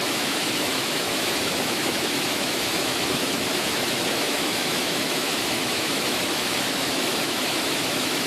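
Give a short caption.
Sgwd yr Eira waterfall pouring down close at hand, heard from the path behind the falling curtain of water: a loud, steady rush of water with no change throughout.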